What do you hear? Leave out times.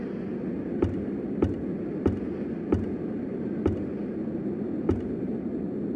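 About nine sharp, short knocks over a steady low rushing noise.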